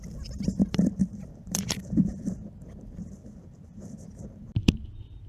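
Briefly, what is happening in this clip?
Hang-glider harness and hang-point hardware being handled: nylon fabric rustling with scattered sharp clicks and clinks of metal clips and karabiners.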